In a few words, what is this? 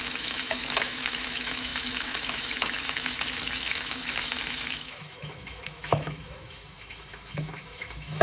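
frying pan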